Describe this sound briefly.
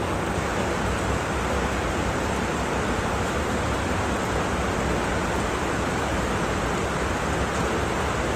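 Steady rain falling on tropical foliage and garden ground, an even, unbroken hiss that holds the same level throughout.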